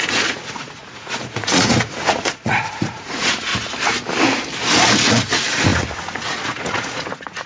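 Boots scraping and knocking on the steel ladder rungs and concrete of a narrow bunker shaft as a man climbs down, with clothing rustling. The scuffs and knocks come irregularly, several at a time, with no steady rhythm.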